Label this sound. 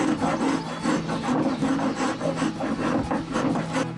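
spokeshave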